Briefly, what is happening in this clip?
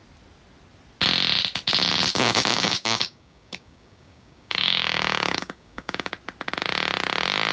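Human farts in a series.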